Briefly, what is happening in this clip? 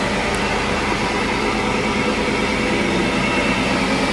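Truck's 5.3-litre LS V8 with headers running at a steady speed.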